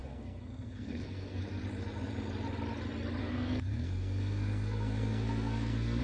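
Polaris Sportsman MV7 military ATV engine running as the quad is ridden. The level dips about half a second in, and the pitch climbs slowly over the last few seconds as it speeds up.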